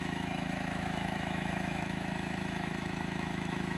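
ATV engine idling steadily at an even, unchanging speed.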